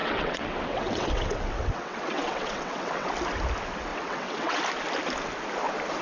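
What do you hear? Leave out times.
Stream water rippling and splashing around a wader's legs, with a few sharper splashes.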